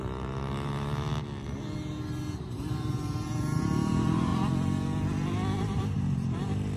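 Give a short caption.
Several small kids' motocross bikes riding a dirt track, their engines revving up and down through the gears.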